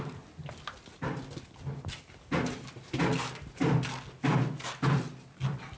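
An animal calling over and over: a rhythmic run of pitched cries, one every half second or so, building to its loudest past the middle and stopping shortly before the end.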